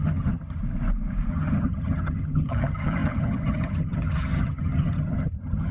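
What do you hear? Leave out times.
Wind buffeting a board-mounted camera's microphone while water rushes and splashes past a surfboard riding a wave. The rumble and hiss run on without a break, with frequent short splashes of spray.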